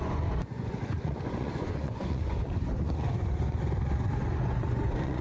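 Small motorcycle engines running while riding, with wind buffeting the microphone in a steady low rumble.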